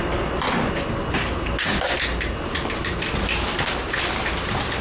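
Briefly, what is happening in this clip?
People coming in through a room door: plastic bags rustling and keys jingling, with many small clicks and knocks from handling and steps.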